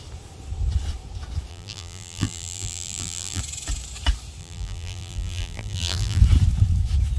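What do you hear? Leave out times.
Scattered scrapes, knocks and footsteps as a covered in-ground barbacoa pit is being uncovered.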